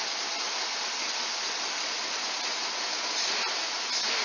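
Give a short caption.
Pontiac Firebird's carbureted engine idling steadily under a strong, even hiss.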